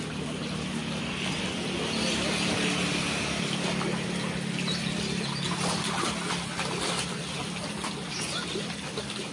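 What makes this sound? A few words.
fish splashing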